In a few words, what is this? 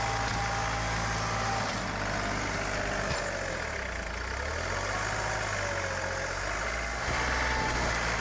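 tractor engine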